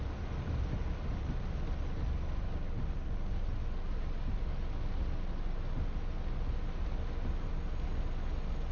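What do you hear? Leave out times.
Heavy rain falling on a car's roof and windshield, heard inside the cabin as a steady dense hiss, with a low vehicle rumble underneath.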